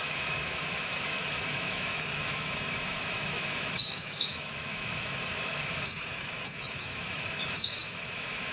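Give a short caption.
Wood lathe running with a steady hum as the bowl blank spins.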